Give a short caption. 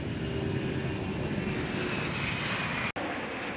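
Boeing C-17 Globemaster III's four turbofan engines running as the transport jet rolls on the runway and flies low past with its gear down, a steady whine over a deep rumble. The sound changes abruptly several times where the footage is cut.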